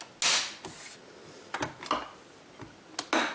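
A series of sharp plastic clicks and knocks, about six, the loudest a little under half a second in: a kettle's plug being pushed into a wall socket and the socket's rocker switch being flicked on.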